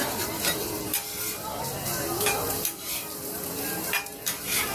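Shredded duck confit sizzling on a hot flat-top steel griddle while a metal spatula scrapes and taps against the plate, with a handful of sharp scrapes at uneven intervals.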